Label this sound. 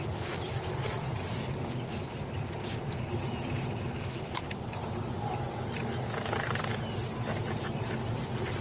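outdoor ambience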